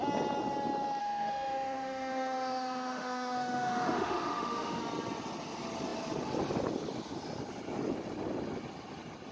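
Fire truck's air horn sounding one long blast of about six seconds, its pitch sagging slightly, over the truck's engine as it pulls past. After the horn stops, the engine and road noise carry on.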